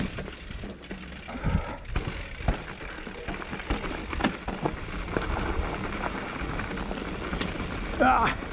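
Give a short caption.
Mountain bike being ridden: a steady low rumble of tyres and air on the bike-mounted microphone, with frequent short knocks and rattles from the bike over bumps.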